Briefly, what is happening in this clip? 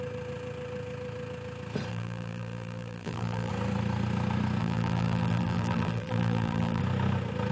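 Mahindra Arjun tractor's diesel engine pulling a loaded sugarcane trailer.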